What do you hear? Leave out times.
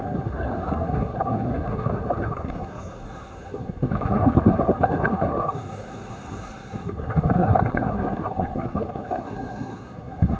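Scuba diving heard underwater.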